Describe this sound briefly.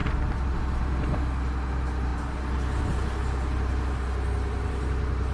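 Wind buffeting the microphone over the rush of water from a motor boat under way.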